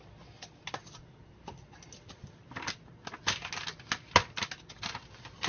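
Kitchen items being handled off to the side: irregular clicks, taps and light rustling in short clusters, with the sharpest click about four seconds in and a busier flurry near the end.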